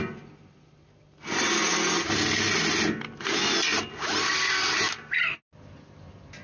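Electric hand drill boring holes through galvanized steel sheet for rivets. It runs in several bursts of a second or so with short breaks, the motor pitch sagging and rising as the bit cuts, and stops about five and a half seconds in.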